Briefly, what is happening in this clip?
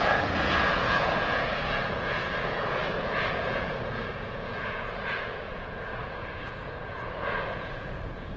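Boeing 777 twin-jet's engines at takeoff thrust as it lifts off and climbs past.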